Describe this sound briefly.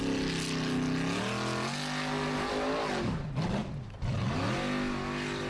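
Formula Offroad buggy's engine revving hard in repeated surges, its pitch rising and falling as the wheels spin up a steep dirt hill.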